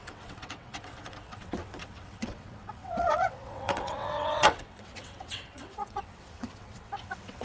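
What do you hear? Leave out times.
Backyard hens clucking.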